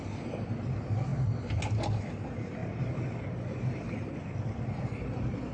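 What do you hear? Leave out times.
Twin outboard motors running steadily at low speed under load, towing a 30 ft boat on a line.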